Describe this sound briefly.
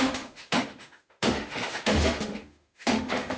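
Hammer blows smashing a bathtub's side panel to pieces, struck over and over in quick runs with short pauses, with the panel cracking and breaking apart.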